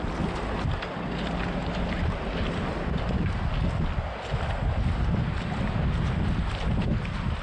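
Footsteps splashing through shallow, ankle-deep river water, in irregular steps, with wind buffeting the microphone.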